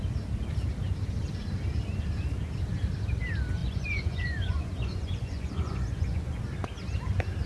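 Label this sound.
birds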